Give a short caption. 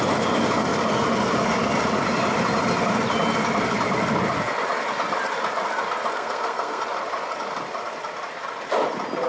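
B-29 Superfortress's Wright R-3350 radial engines running with propellers turning on the ramp.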